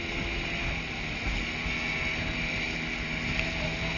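Towing motorboat's engine running steadily with a low hum, over the rush of water and spray beneath a towed inflatable banana boat.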